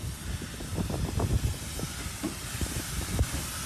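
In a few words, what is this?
steam locomotive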